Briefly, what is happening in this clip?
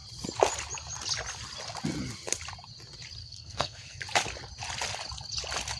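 Water sloshing and trickling as a mesh bag of caught fish is dipped into the canal and lifted out dripping, with scattered light clicks and rustles.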